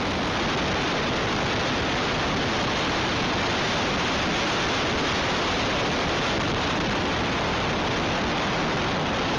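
Steady rushing hiss of wind buffeting an RC model aircraft's onboard camcorder microphone in flight, with no distinct motor tone showing through.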